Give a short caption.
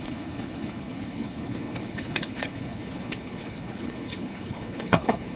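A frying pan is set down on a gas camp stove with a few metal clinks, over a steady low rushing background.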